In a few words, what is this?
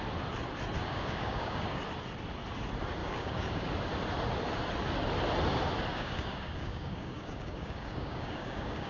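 sea waves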